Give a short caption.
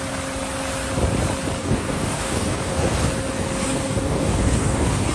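Wind buffeting the microphone over the rush of sea water from a ship under way, with a steady low hum.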